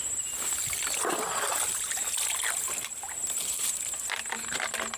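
Eel trap being pulled and handled in muddy water among grass: rustling and splashing, with a few sharp knocks about four seconds in, over a steady high insect trill.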